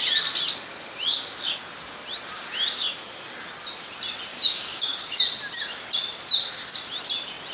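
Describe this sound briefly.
Small songbirds chirping and singing.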